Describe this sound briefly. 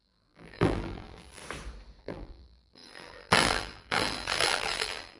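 Plate-loaded weightlifting barbell with bumper plates.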